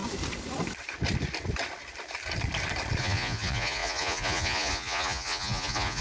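Footsteps and wheels crunching and scuffing on a gravelly dirt lane: an irregular patter of small clicks over a low rumble.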